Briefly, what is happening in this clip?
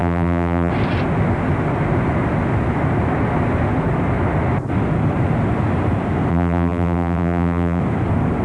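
Steady cabin noise of a jet airliner in flight.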